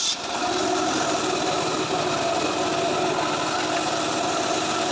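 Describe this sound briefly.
Homemade table circular saw ripping a trembesi log lengthwise, its blade driven by a steadily running motor.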